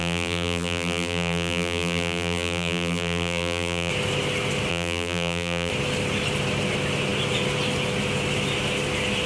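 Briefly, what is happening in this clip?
Dense, steady peeping of a large flock of young broiler chicks, over a constant low mechanical hum from the poultry house's ventilation fans.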